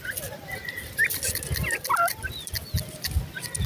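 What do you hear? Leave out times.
Female grey francolin giving a few short, soft clucking calls at scattered moments. Irregular clicks and low thumps run between them.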